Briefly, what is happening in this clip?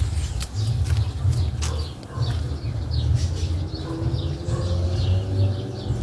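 Acerola leaves and twigs rustling and crackling close to the microphone as the phone is pushed through the bush, over a steady low rumble on the microphone.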